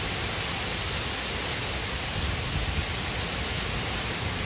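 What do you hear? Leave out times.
Heavy rain pouring steadily onto pavement and parked cars, swelling and easing a few times.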